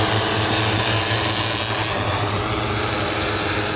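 Multirotor agricultural spraying drone flying at a distance, its rotors giving a steady hum of several layered tones that grows slightly fainter.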